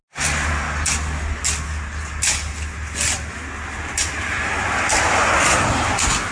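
Outdoor roadside ambience: a steady low rumble with short, faint high clicks recurring about every second. A rushing noise swells and fades between about four and a half and six seconds in.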